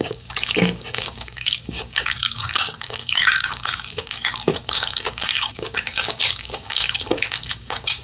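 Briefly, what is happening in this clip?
Close-miked chewing of a Japanese wagashi sweet: a continuous run of small mouth clicks and smacks as the mouthful is worked.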